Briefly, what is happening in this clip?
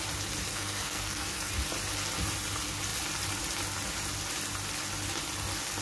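Diced beef, onion and chopped peppers sizzling in oil in a nonstick frying pan while being stirred with a silicone spatula: a steady frying hiss with a few faint scrapes.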